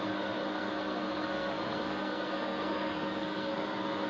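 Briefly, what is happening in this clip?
TOS WH 80 horizontal boring and milling machine running, its spindle drive and gearbox giving a steady hum with a whine of several fixed tones.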